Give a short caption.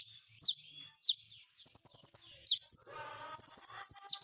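Male kolibri ninja (purple-throated sunbird) singing: rapid, sharp, very high-pitched trilled bursts repeated in quick succession, the 'tembakan' (shot) notes prized in a strong-singing bird.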